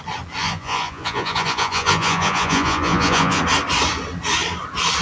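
Derwent pastel pencil scribbling on Clairefontaine Pastelmat paper, laying in a background with fast back-and-forth strokes, several a second. Faint and scratchy.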